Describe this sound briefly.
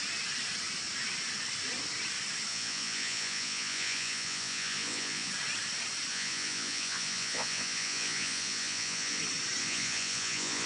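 Steady, high-pitched chorus of insects droning outdoors.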